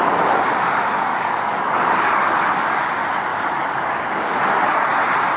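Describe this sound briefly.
Road traffic noise from cars driving along a multi-lane dual carriageway: a steady noise that swells a little a few times as cars pass.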